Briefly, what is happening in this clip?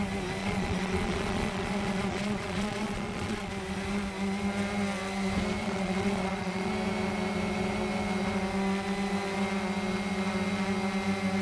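Cheerson CX-20 quadcopter's four electric motors and propellers whirring in flight, heard from a camera mounted on the drone: a steady hum with several tones that shift in pitch as the motors speed up and slow down.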